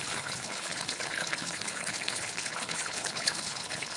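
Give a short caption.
Chicken curry simmering in a non-stick pan: faint, even bubbling with scattered small pops.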